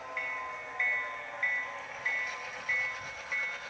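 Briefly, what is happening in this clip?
HO scale GP7's SoundTraxx Tsunami sound decoder playing diesel engine sound through the model's small speaker.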